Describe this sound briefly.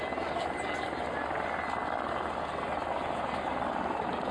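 Steady drone of aircraft engine noise over an air-show crowd's chatter.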